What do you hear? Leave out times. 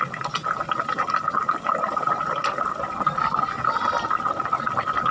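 Pot of rawon (black beef-and-offal soup) bubbling at a boil, stirred with a ladle that clinks and scrapes against the enamel pot now and then, over a steady high-pitched tone.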